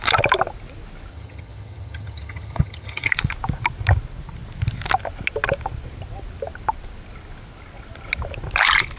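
Underwater sound picked up by a camera held in the sea: scattered knocks and clicks over a low muffled rumble, with a short splashing burst just after the start and a louder one near the end as the camera nears the surface.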